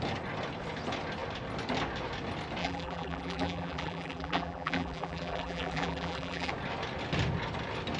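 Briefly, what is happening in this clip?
Busy background noise full of small clicks and knocks.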